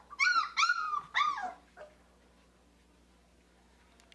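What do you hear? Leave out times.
Australian Shepherd puppies, under four weeks old, whimpering and yipping in quick runs of short high-pitched cries.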